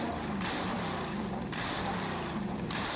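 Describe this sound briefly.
Chevy LS1 V8 running loud and a little stumbly, not yet tuned, on its first run after ten years in storage.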